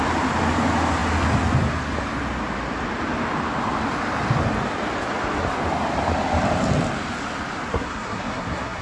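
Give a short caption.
Traffic on a busy urban main road: cars passing steadily in a continuous rumble.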